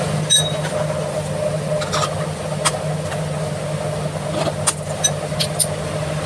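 A few short, sharp metallic clicks and clinks as motorcycle clutch parts (plates and housing) are handled and fitted onto the clutch shaft, over a steady low hum.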